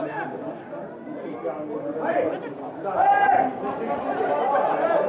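Men's voices calling and shouting to one another during a football match, several overlapping, with one loud, drawn-out shout about three seconds in.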